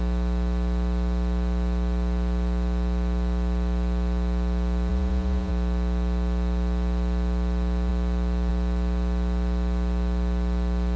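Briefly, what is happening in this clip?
Steady electrical mains hum, a buzzy low drone with many overtones, unchanging in pitch and level.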